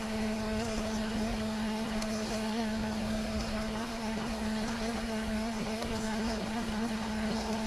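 Steady hum with an even hiss underneath, with a few faint ticks.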